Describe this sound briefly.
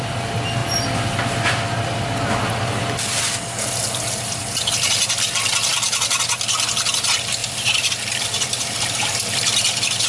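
Steady low machine hum of a kitchen.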